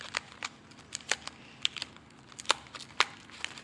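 Irregular sharp clicks and light crinkling from small plastic objects being handled close to the microphone, a dozen or so uneven taps with no steady rhythm.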